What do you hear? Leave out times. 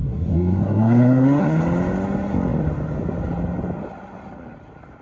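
BMW F20 120i's turbocharged four-cylinder engine through an aftermarket loud exhaust, accelerating hard from a pull-away.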